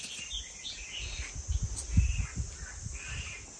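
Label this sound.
insects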